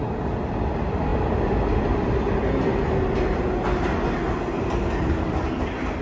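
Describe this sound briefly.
R46 subway train running into the station, its rumble growing louder as it arrives and the cars pass close by. A faint whine slowly falls in pitch, and the wheels clack over rail joints as the cars go past.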